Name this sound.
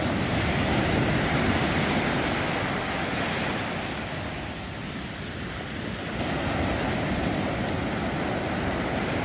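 ocean waves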